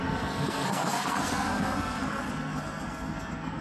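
Diesel locomotives of a Norfolk Southern and CN oil train running, a steady low hum, with a rush of hissing noise swelling about a second in.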